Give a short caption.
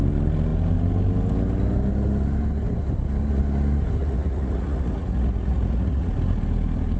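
2007 Yamaha YZF-R1's inline-four engine and exhaust running while riding in slow traffic.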